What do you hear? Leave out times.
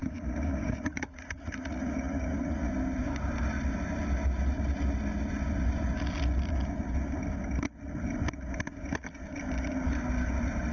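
Heavy wind rumble and buffeting on the microphone of a camera moving fast downhill, with a steady rush of air and road noise.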